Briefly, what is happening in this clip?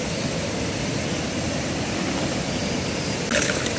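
Steady outdoor background hiss.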